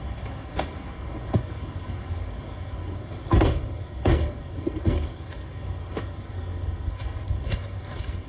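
Plastic door trim panel of a Chevy Avalanche being pressed onto the door, its push-in clips knocking and snapping into place: a scatter of light clicks, with two loud knocks about three and four seconds in and a smaller one soon after.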